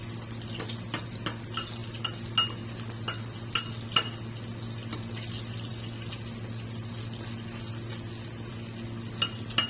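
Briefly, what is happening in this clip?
A metal spoon clinking and tapping against a non-stick frying pan in three short clusters.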